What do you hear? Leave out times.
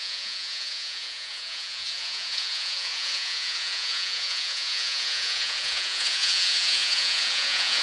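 Model trains running on the layout's track.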